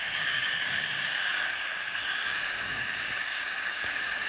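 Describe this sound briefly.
Ultrasonic dental scaler running with its water spray, a steady hiss, as the tip scrapes tartar off the lower front teeth at the gumline.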